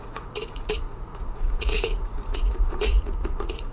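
Loose coins being poured into a glass pasta jar: a run of metallic clinks and jingles, with louder clatters about two seconds and three seconds in.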